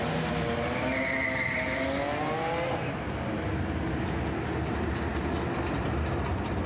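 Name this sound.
car engine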